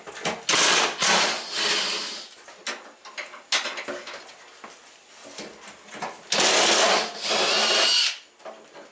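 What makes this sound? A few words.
drill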